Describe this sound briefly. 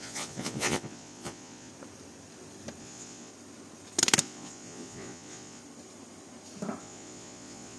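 Plastic dog-treat pouch handled, giving a few short crinkles.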